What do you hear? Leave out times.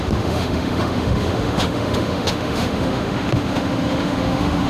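A steady low mechanical hum, like an engine running, with a few scattered sharp clicks.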